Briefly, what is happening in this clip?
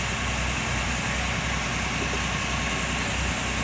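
A passenger riverboat's engine running at a steady drone while underway, with a constant low hum and an even hiss over it.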